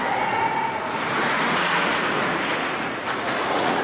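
Ice hockey game sounds in a rink: skates scraping the ice and sticks and puck clattering, with spectators' voices, and a loud burst of noise just before halfway through.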